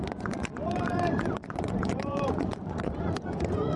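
Shouting voices at a girls' soccer match: several drawn-out, rising-then-falling calls, with many short sharp clicks and knocks throughout.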